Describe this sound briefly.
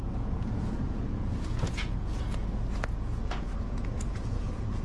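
A backpack being handled and pushed onto a train's overhead luggage rack: scattered rustles, clicks and knocks of fabric, straps and buckles, over a steady low hum in the carriage.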